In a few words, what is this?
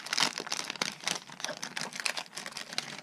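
foil wrapper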